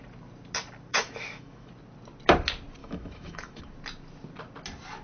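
Eating sounds: a few short mouth noises while eating tteokbokki from a bowl, then one sharp, loud knock about two and a half seconds in as the bowl is set down on the table, followed by small clicks of chopsticks and tableware.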